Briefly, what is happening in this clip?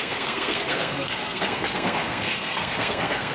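Hinge joint field fence machine running in production: a dense, steady metallic clatter from its wire-twisting and crimping mechanism, without let-up.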